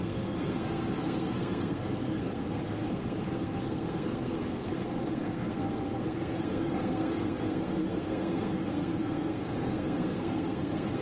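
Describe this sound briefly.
Steady cabin noise inside a Boeing 777-200ER descending on approach: an even roar of airflow and GE90 engines, heard from a window seat over the wing, with a faint high whine on top.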